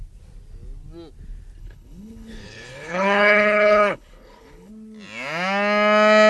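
A cow mooing: two long, loud moos, each rising in pitch and then held steady. The second is cut off abruptly. A faint short call comes about half a second in.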